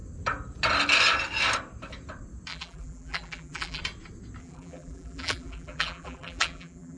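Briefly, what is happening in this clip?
Steel anti-sway bars and tractor three-point hitch hardware clinking and knocking as they are handled and fitted to the lower links.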